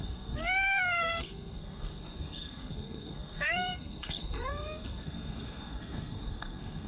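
A cat meowing three times: one long, arching meow about half a second in, then two shorter meows around three and a half and four and a half seconds in.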